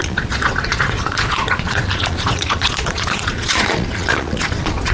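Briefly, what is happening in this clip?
A Doberman chewing raw meat: irregular wet bites and sharp crunches as her jaws work a piece of raw chicken, with no steady rhythm.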